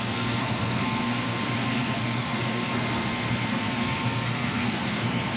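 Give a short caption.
Compact Korean-made rice milling machine running steadily while milling rice: a constant mechanical whir with a strong low hum and a faint high steady whine.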